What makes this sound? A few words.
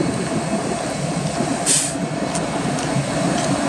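freight train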